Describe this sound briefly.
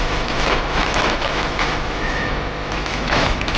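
Plastic parcel wrapping crinkling and rustling as it is cut with scissors and pulled open by hand.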